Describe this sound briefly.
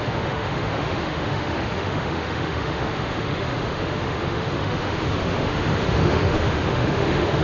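Ocean surf breaking and washing up a sandy beach.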